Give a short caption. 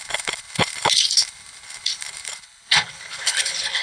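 Short, soft clicks and taps of dough balls set down on parchment paper on a baking tray, a few at a time, in a quiet room.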